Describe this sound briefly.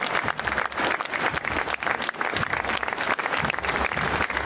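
A crowd applauding, dense continuous clapping that holds steady throughout.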